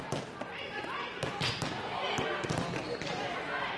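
Volleyball bounced on the gym floor several times by a server getting ready to serve, each bounce a sharp thud in the large hall, among players' and spectators' voices.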